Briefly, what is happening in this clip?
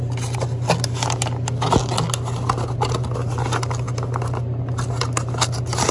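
Hands handling white plastic vending-machine parts, giving scattered clicks, taps and light scraping over a steady low hum.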